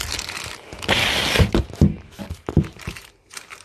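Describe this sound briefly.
Small clear plastic bag crinkling as it is handled and pulled at.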